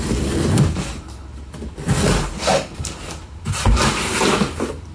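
Scissor blades scraping and slicing along the packing tape of a small cardboard box, with a few knocks from the box being handled, the sharpest about half a second in and about three and a half seconds in.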